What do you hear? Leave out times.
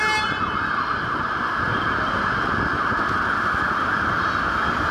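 UK fire engine siren sounding continuously with rapid warbling sweeps.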